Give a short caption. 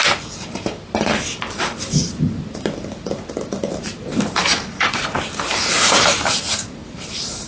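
Glossy catalogue pages handled by fingers with long nails.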